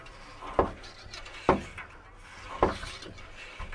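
Glass-removal cutting wire being pulled through the adhesive bead of a van's bonded window: three short squeaking strokes about a second apart, one for each pull as the wire saws through.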